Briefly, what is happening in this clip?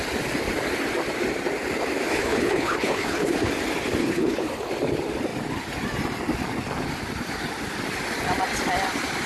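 Sea surf breaking and washing up a sandy beach in a steady wash, with wind buffeting the microphone in a low rumble.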